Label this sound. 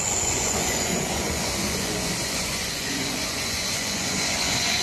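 electric train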